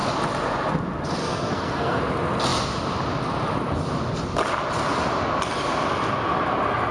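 Stunt scooter wheels rolling over a smooth concrete floor in a steady rumble, with a few sharp knocks about a second in and again at about four and a half and five and a half seconds.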